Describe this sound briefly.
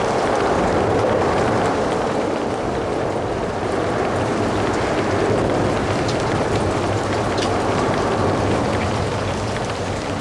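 Steady rain with light city traffic on wet roads.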